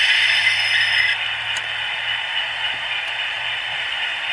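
DCC sound decoder with a Howes Class 60 sound file, playing a diesel engine's low idle through a model locomotive's small speaker, with a louder burst of hiss in the first second or so.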